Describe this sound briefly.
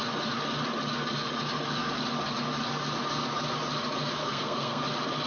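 Electric stand mixer running steadily at high speed, whipping egg whites, with a constant hum. The machine vibrates against an unsteady table.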